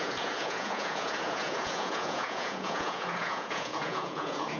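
Audience applauding: many people clapping together in a dense patter.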